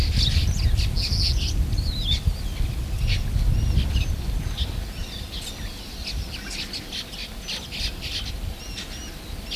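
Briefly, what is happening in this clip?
Many small birds chirping.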